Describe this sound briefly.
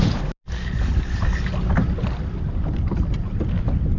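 Wind buffeting the microphone over choppy water lapping at a kayak, with scattered small clicks and knocks.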